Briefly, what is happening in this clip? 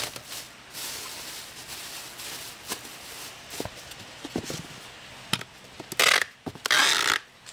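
Plastic bag liner rustling and crinkling as cobs of boiled corn are packed and the bag is folded shut inside a styrofoam box.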